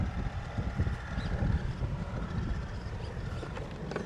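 Electric drive of a Redcat Gen8 Scout II 1/10 scale RC rock crawler, a steady motor and gear whine, as it crawls up onto a pile of wooden planks. A low rumble of wind on the microphone runs underneath it.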